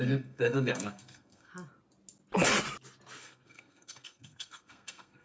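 One loud slurp of noodles about two and a half seconds in, followed by light clicks of chopsticks against ceramic bowls.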